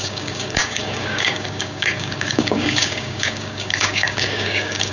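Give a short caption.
Hard plastic clicking and handling rustle as a battery charger's clip-on plug adapter is worked in the hands.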